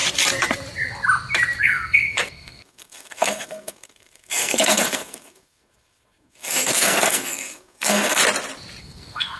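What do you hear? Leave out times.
Small birds chirping in short, quick phrases, over a thin steady high insect trill. A few sharp knocks and rustles.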